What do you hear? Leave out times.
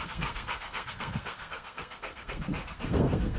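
A hunting dog panting quickly and evenly close to the microphone.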